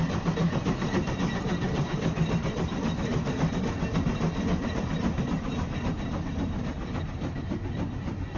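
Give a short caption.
Case 150 HP steam traction engine working hard under load.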